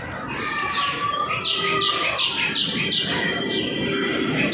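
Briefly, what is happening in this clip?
A bird calling outdoors.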